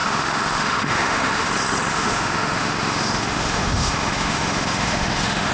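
An engine idling steadily with a low, even hum, with a small knock about half a second in and a brief louder bump about three and a half seconds in.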